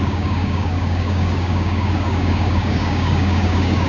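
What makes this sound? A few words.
track-renewal machine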